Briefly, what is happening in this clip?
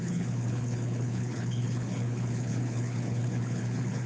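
Electric bakery dough roller running steadily with a loud, low motor hum as monay bread dough is passed between its rollers.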